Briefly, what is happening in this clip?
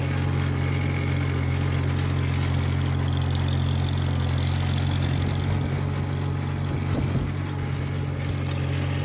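1950 McCormick Farmall H's four-cylinder engine running steadily under load while pulling a side-delivery hay rake through cut hay.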